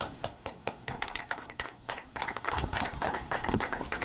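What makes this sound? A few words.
clapping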